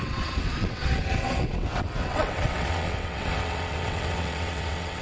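Electric FlyWing FW450 V3 RC helicopter in an Airwolf body landing, its rotors whirring with a steady hum as it settles onto the ground. The sound tapers off gradually near the end.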